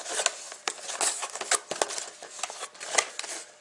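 Plastic shrink-wrap on a sealed trading-card box crinkling in irregular crackles as hands grip and turn the box over, dying away near the end.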